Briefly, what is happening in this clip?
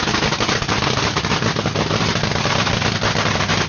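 Supercharged drag-racing engine of the Rat Trap car running at a steady warm-up idle, its open exhaust firing as a rapid, unbroken train of sharp pulses.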